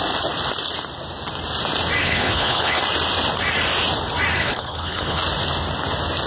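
Bird calls over a steady hiss, a little louder in the middle.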